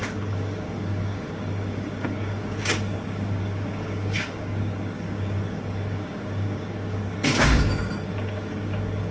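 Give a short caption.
Steady low hum of kitchen machinery, pulsing evenly.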